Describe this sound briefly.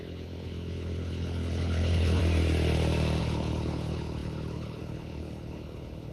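Motor vehicle engines passing one after another, a low steady hum that swells and fades.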